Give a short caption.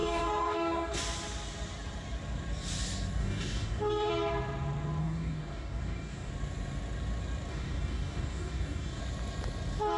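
Union Pacific diesel locomotive sounding its multi-note air horn in five blasts as it approaches a grade crossing, the last blast the longest and loudest, over a low engine rumble.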